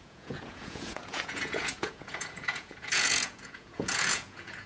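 Curtain being drawn open, sliding along its track: a run of small clicks and rattles, then two louder swishes about three and four seconds in.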